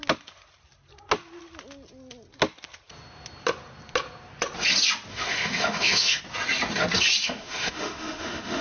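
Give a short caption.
Hammer blows on hot steel at an anvil.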